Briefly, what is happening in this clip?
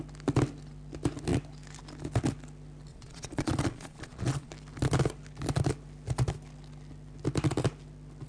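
Ice cubes being crunched between the teeth, close to the microphone.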